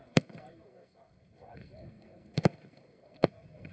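Footballs being placekicked off tees: a sharp thud of boot on ball about half a second in, then three more sharp kick thuds later, a quick double near the middle-to-late part and a single one near the end.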